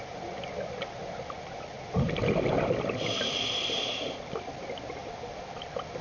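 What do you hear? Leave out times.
Scuba diver breathing through a demand regulator.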